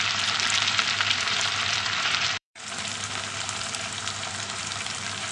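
Potato chunks and fried onions sizzling in hot mustard oil in a kadai, a steady frying hiss. It cuts out for a moment about two and a half seconds in and comes back a little quieter.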